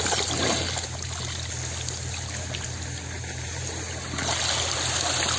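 Water trickling and splashing as a slotted plastic crate is lifted out of shallow pond water and drains through its sides. It grows louder about three-quarters of the way through as the crate comes up.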